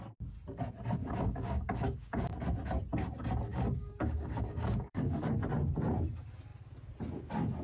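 A hand blade shaving a curved piece of wood: a run of quick, irregular scraping strokes, with two abrupt short breaks.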